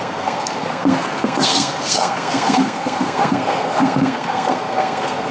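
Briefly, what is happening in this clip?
A plastic bucket feeder fitted with PVC elbow feed ports being handled and tilted by hand: scattered light knocks and scrapes of plastic.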